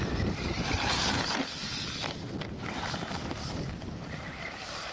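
Acme Trooper radio-controlled truck driving over loose sand and dirt: a steady motor and tyre noise that rises and falls, with a low rumble during the first second and a half.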